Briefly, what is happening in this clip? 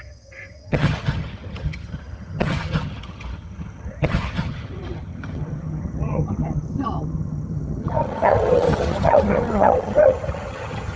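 A hunting dog whining eagerly.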